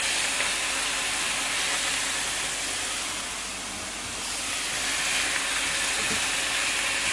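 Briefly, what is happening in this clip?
Minced mutton sizzling in hot oil with chopped onion and garlic in a frying pan, stirred and broken up with a silicone spatula.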